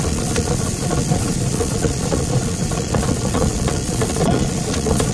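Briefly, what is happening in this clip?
Steady hiss of a pan sizzling on the stove, with a few faint scrapes and clicks as a block of smoked Gouda is grated on a steel box grater.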